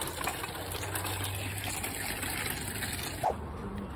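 A wagon's wheels rolling over a gravel lot under a steady low hum like an idling engine. About three seconds in there is a short, loud, high squeak.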